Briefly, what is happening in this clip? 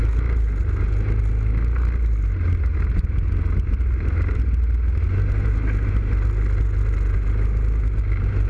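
ATV engine running steadily as the quad rides a muddy trail, a continuous low rumble.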